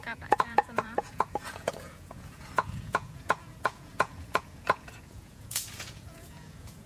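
Cleaver chopping shallots on a wooden chopping block in quick, even strokes, about four a second. The strokes pause briefly and then stop about five seconds in. A short scrape of the blade follows as the mince is scooped up.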